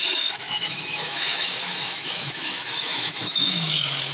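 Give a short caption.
Vertical bandsaw cutting through an aluminium bar, the blade rasping through the metal in a series of cuts with short breaks as the bar is repositioned.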